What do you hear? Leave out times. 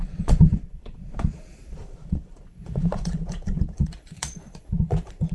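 Handling of a small aluminium briefcase: clicks and knocks as its metal latches are snapped open and the lid is lifted.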